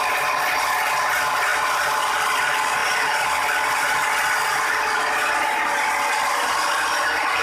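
Old Belarus tractor diesel engine running steadily as it drives a belt-and-pulley flour mill (chakki). The engine, the spinning belts and pulleys and the mill together make a loud, even mechanical clatter.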